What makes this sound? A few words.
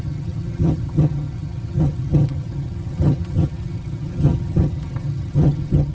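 throbbing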